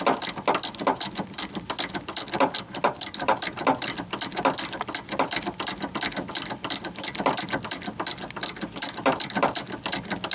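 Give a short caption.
Hand ratchet with a 14 mm socket clicking rapidly in quick, short back-and-forth swings on the rear stabilizer link's upper nut. The stubborn nut is slowly backing off.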